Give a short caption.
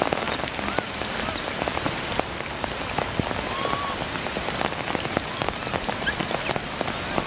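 Steady rain falling on palm fronds, leaf litter and puddles.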